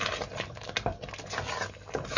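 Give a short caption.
Wooden spoon stirring thick, sticky xalwo in a metal pot, scraping and knocking against the pot's sides and base in quick, irregular strokes, as freshly added butter is worked into the mixture.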